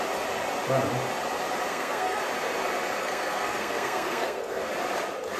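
CHLANT 8991 2000 W ionic hair dryer running, a steady rush of blown air and motor hum, with a brief dip in level about four and a half seconds in.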